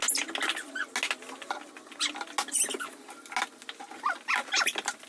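Someone chewing crunchy snacks (potato chips and crackers): an irregular run of sharp crunches.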